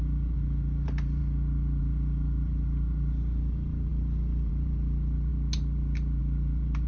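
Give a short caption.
Steady low mechanical hum of a running motor, unchanged throughout.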